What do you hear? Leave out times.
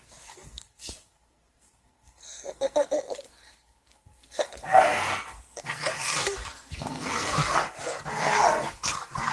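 Two pit bull-type dogs play-fighting and growling, mixed with a baby's bursts of laughter.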